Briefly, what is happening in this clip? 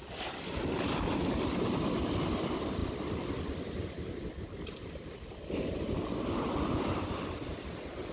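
Small waves breaking and washing up a shingle beach.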